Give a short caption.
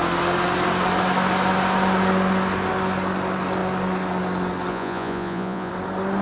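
Greenworks 60V electric lawn mower running with a cross-stacked double blade (X-blade) while cutting grass: a steady motor-and-blade hum over the rushing noise of the cut.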